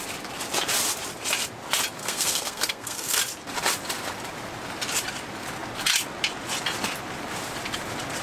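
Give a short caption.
Wooden folding camp table being set up: its hinged X-frame legs and slat top knock and clack irregularly as they are unfolded and laid in place.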